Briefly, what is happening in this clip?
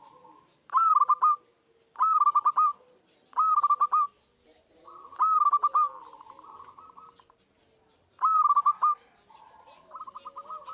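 Zebra dove (perkutut) cooing: short phrases of fast, rattling trilled coos.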